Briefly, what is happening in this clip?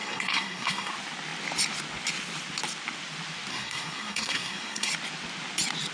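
A utensil stirring food in a small metal camp pan, with irregular sharp clinks of metal on metal.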